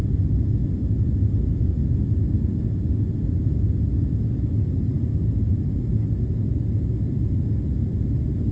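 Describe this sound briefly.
Steady low rumble inside an airliner cabin, the engine and airflow noise of a jet airliner.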